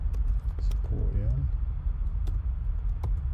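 Typing on a computer keyboard: a run of irregularly spaced key clicks as a word is typed, over a steady low hum.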